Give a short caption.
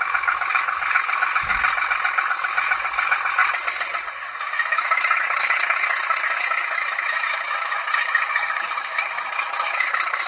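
A DCC sound decoder in an N gauge Graham Farish Class 37 model plays a Class 37 'Slug' diesel engine running sound through its small speaker, thin and without bass.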